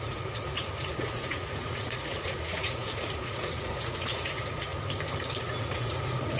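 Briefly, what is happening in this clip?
Chopped onions sizzling in hot oil with whole spices in an aluminium pot: a steady hiss with many small crackles and pops.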